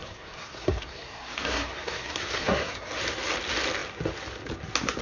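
Crinkling of a plastic bag and rustling of a cardboard shipping box as hands rummage through it, with a few short knocks and bumps of the cardboard.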